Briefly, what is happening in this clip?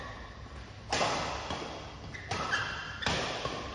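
Badminton rackets striking a shuttlecock in a doubles rally.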